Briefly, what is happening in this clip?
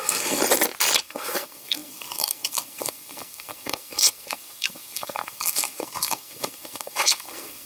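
Close-miked chewing of braised seafood and bean sprouts, with many sharp, irregular crunches and wet mouth sounds.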